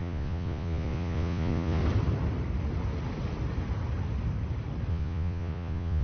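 Sea waves washing in against the shore, with wind buffeting the microphone as a low rumble. A wave surges slightly louder about two seconds in.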